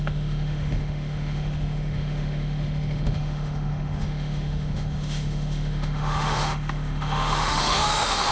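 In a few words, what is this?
chainsaw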